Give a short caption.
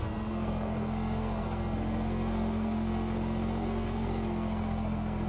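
Schäffer 2024 SLT compact loader's diesel engine running while the loader handles a 500 kg big bag on its forks.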